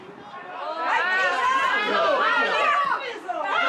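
Several people's voices shouting and calling over one another, louder from about a second in.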